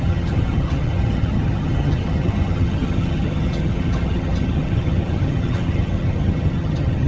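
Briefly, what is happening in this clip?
Steady road and engine noise of a car driving through a road tunnel, heard from inside the cabin: an even, low rumble.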